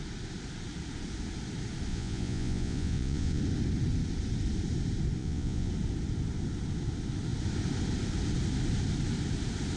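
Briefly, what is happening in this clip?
Wind buffeting the microphone in a steady low rumble, mixed with the hiss of surf breaking along a sandy beach.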